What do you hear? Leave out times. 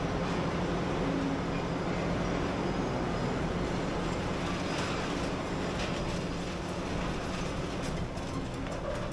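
Diesel engine of a high-reach demolition excavator running steadily under load, with irregular crunching and clattering as its hydraulic jaw attachment breaks up concrete.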